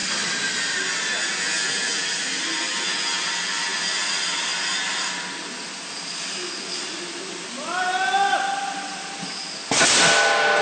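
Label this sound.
impact hammer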